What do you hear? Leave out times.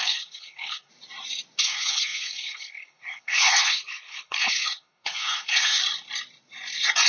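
Jaguar vocalising.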